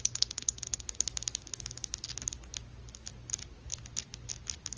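Long press-on acrylic nails tapping, a rapid run of light, sharp clicks for about three seconds that then thins out to scattered clicks and stops shortly before the end.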